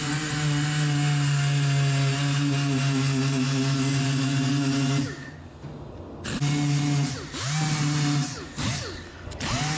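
Right-angle die grinder with an abrasive disc grinding rust off a steel seat bracket, running at a steady high pitch. It cuts out about five seconds in and is then run again in shorter stretches with brief pauses, each start a quick rising whine as it spins up.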